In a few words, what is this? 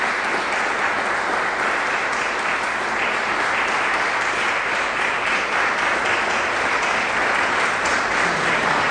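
audience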